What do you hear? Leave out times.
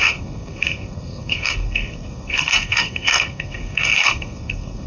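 A plastic Meilong 3x3 speed cube being turned fast by hand during a solve: quick runs of clicking, clacking layer turns broken by short pauses.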